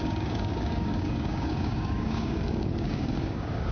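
Motorcycle traffic on a street: several engines running and passing by, a steady low rumble.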